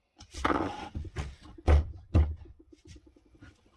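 Plywood router jig handled on a plywood workbench: scraping, then two sharp wooden knocks about half a second apart, followed by a string of light ticks and rattles.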